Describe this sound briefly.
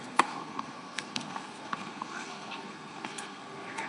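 Tennis ball struck by rackets and bouncing on an outdoor hard court.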